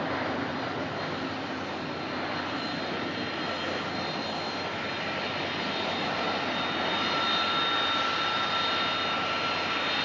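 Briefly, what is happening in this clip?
Airbus A310's turbofan engines running at low taxi thrust: a steady jet rush with high whining tones held at an even pitch.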